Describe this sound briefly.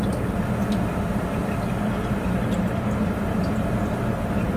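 Reef aquarium running: a steady trickle of moving water over a low electrical hum from the tank's pump, with scattered faint ticks.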